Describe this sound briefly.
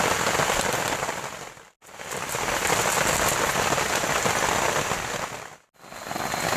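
Steady rain falling, an even hiss.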